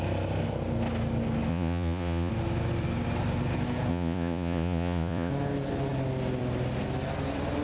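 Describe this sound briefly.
Small engine of a tuk-tuk running steadily as it drives along, heard from inside its open cab.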